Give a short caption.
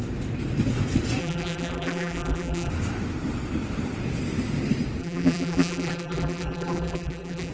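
Double-stack intermodal freight train of container-laden well cars rolling past close by: a steady rumble of the cars' wheels on the rails, with occasional clacks.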